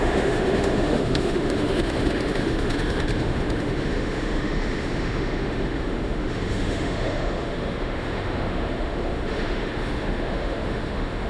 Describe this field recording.
walking in the Station, From the station hall to the platform